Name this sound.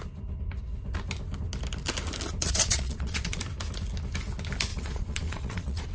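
coffee packet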